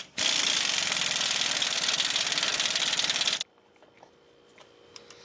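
Impact gun hammering on a differential pinion nut: a short blip, then a steady rapid hammering run of about three seconds that stops abruptly. It is tightening the nut to crush the crush sleeve and set the pinion bearing preload.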